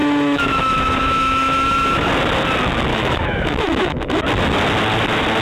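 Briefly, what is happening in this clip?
Electric motor and propeller of an F-27Q Stryker RC plane, heard from the onboard camera.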